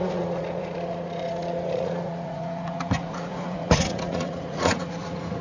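A small mains-powered axial cooling fan, its bearing freshly oiled, runs with a steady hum. The plywood board it is mounted on knocks against the metal of a car's spare-wheel well three times, about three, four and five seconds in.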